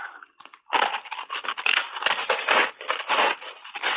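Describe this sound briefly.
Block ice coated in matcha and milk powder being bitten and chewed right at a lapel microphone: dense, rapid, sharp cracking crunches, broken by a few brief pauses.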